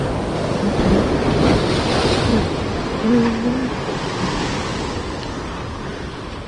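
Ocean surf breaking and washing over the rocks of a jetty, a steady rushing that eases a little towards the end, with wind buffeting the microphone.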